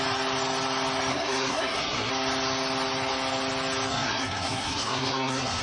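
Arena goal horn sounding a steady chord over a loud cheering crowd, signalling a home-team goal.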